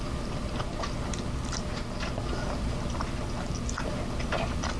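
Chewing a mouthful of noodles, with soft scattered wet mouth clicks.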